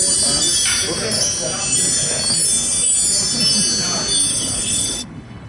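Chimes ringing, many high overlapping tones sounding together, that cut off suddenly about five seconds in.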